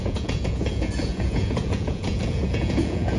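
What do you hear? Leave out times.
Freight train cars (covered hoppers, tank cars, centerbeam flatcars) rolling past close by, wheels clicking steadily over the rail joints.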